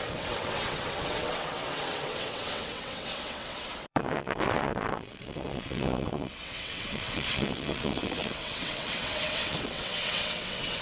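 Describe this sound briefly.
Twin-engine jet airliners on final approach passing overhead, a steady loud engine rumble and whine.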